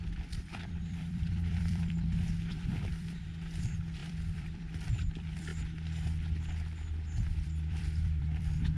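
Footsteps brushing through long meadow grass, irregular soft swishes and thuds, over a steady low drone that is the loudest sound.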